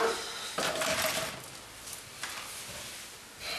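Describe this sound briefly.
Handling noises: a run of short, sharp clicks and knocks.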